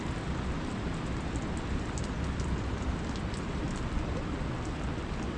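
Steady rain falling, with scattered faint drop ticks.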